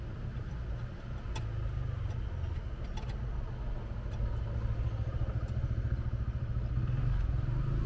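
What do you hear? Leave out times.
Scattered small clicks and ticks of a screwdriver working the screws of plastic centre-console trim.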